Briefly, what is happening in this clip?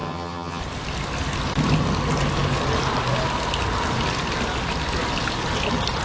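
Choppy lake water lapping and splashing against the hull of a small fishing boat, with a faint steady whine running underneath.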